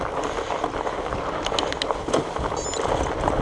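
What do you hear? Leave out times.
A Surly Moonlander fat bike ridden through tall dry grass, with the grass swishing against the tyres and frame over wind noise on the microphone.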